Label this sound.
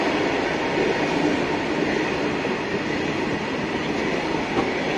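freight train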